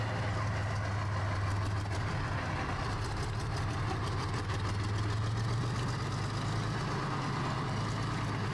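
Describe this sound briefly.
The V-2 V12 diesel engine of a T-34-85 tank running at low revs, steady and deep. Its note rises and eases off again a couple of times.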